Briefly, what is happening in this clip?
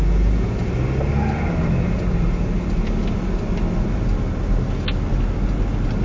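Car engine and road noise heard from inside the cabin through the mirror dashcam's built-in microphone.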